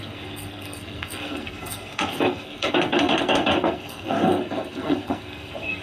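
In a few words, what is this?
stirring pot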